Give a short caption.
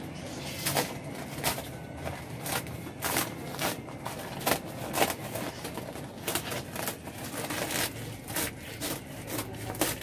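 A plastic sack-like shopping bag lining a planter, crinkling and crackling irregularly as hands handle and fold its edge around the soil.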